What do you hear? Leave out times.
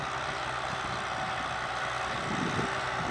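Kubota M6040SU tractor's diesel engine running steadily under load as it pulls a disc plough through the soil.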